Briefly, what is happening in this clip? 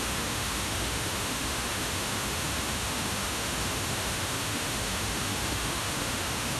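Waterfall rushing: a steady, unchanging hiss of falling water.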